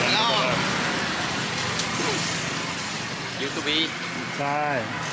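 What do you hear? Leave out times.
Road traffic passing along the street.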